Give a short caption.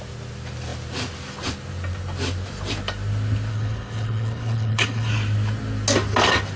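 Hand scraper working a sheepskin stretched over a wooden beam.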